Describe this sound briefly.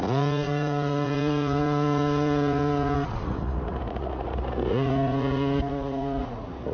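Small dirt bike engine being ridden along a trail, revving up in a series of rising pulls and easing off, with steady stretches of held throttle in between.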